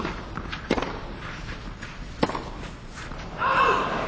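Tennis ball struck by rackets in a rally on a clay court: three sharp hits, the second less than a second after the first and the third about a second and a half later, with fainter ball bounces between them. Near the end a burst of voices rises as the point ends.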